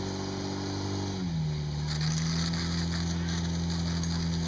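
Engine-driven portable fire pump running steadily; about one and a half seconds in its note drops and settles lower as it takes up the load of the hose lines, and a hiss of water spraying from the nozzles joins it.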